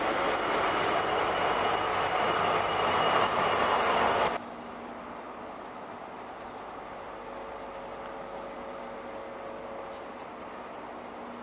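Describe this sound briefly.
Class 43 High Speed Trains passing through at speed, a loud steady rail noise.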